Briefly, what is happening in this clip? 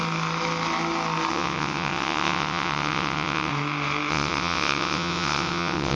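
Diesel pickup truck engine held at high revs under full load as it pulls a weight-transfer sled, running at a steady high pitch with small dips.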